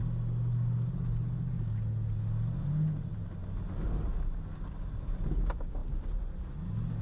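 Jeep Wrangler EcoDiesel's V6 turbodiesel running under way, heard from inside the cab. Its engine note rises and falls with the throttle over tyre noise from a dirt road. Two sharp knocks come about five and a half and six and a half seconds in.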